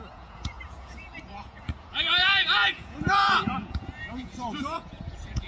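Players shouting to each other during a football match: two loud, high-pitched calls about two and a half and three and a half seconds in, with quieter calls around them and a short sharp knock before the first.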